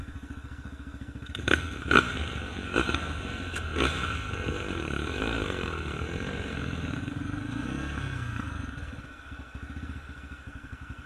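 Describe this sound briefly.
Off-road engine idling steadily close by.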